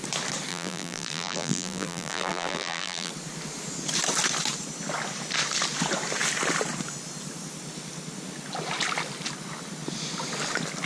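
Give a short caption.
Boots wading through shallow swamp water and pushing through grass and brush: irregular sloshing steps mixed with rustling vegetation.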